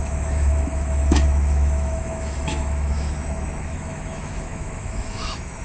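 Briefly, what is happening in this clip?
Rubber bumper plate being loaded onto the sleeve of a farmer's carry handle.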